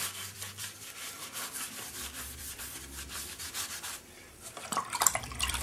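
Sponge rubbing and scrubbing along the inside of a polyester chop-strand-mat fibreglass mould half, washing off the PVA release agent. A louder stretch of scraping and knocks comes about five seconds in.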